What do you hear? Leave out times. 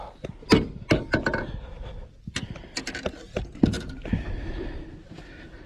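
Irregular knocks, thumps and scrapes of a landing net holding a big black drum being hauled aboard a boat and set on its carpeted deck, with the fish handled in the net.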